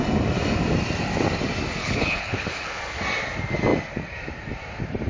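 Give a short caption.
Singapore Airlines Cargo Boeing 747 freighter's four jet engines during landing. A steady jet noise carries a faint falling whine and goes into reverse thrust on the rollout.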